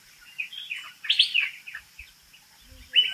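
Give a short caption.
Forest birds chirping: quick runs of short, high notes repeating throughout, with a few lower calls mixed in.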